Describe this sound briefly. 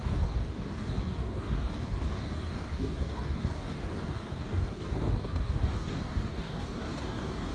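Hurricane Irma's wind and heavy rain, a steady rushing noise with the wind buffeting the microphone.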